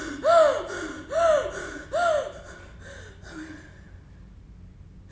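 A woman sobbing aloud: three short, high cries that rise and fall, about a second apart, then two fainter sobs as her breathing dies away after about three seconds.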